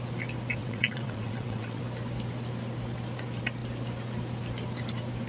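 A cat chewing and licking soft fish, heard as faint scattered wet clicks over a low steady hum.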